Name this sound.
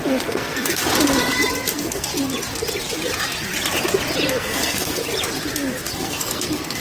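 pigeon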